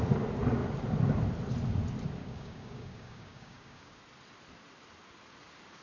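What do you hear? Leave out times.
Steady rain with a long peal of thunder.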